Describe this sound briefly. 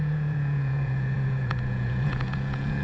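Honda CBR600RR's inline-four engine under way, heard from on board, its revs rising and falling smoothly as the rider throttles through a series of bends.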